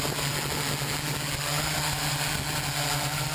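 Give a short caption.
Electric motors and propellers of a MikroKopter quadcopter, heard from its onboard camera: a steady drone with wind rush over the microphone.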